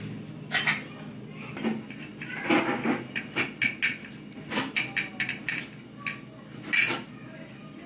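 Stainless steel mini idli plates clinking and knocking against each other and the counter as they are handled and brushed with ghee: a string of irregular sharp metallic clicks and knocks.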